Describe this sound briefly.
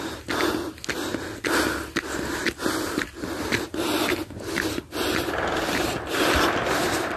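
A person breathing hard while walking up a steep slope.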